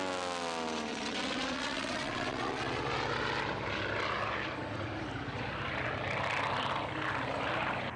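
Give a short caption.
Gee Bee R-2 replica's radial engine running at display power in a low pass.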